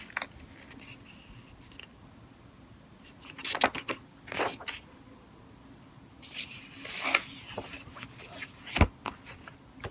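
Pages of a paperback workbook being turned and handled, the paper rustling a few times, with a single sharp tap near the end.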